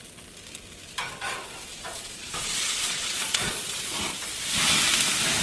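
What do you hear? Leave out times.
Burgers sizzling on a gas grill's cast iron grates as they are flipped, with flames flaring up beneath them. A few light clicks come first.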